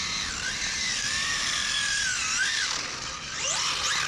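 Battery-powered Kyosho Charger RC car's electric motor whining as it is driven, the pitch wavering with the throttle. Near the end it sweeps up and down in pitch as the car accelerates and backs off.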